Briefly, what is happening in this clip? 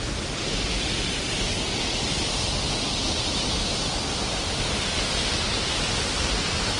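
A waterfall with little water in it gives a steady rush of falling water.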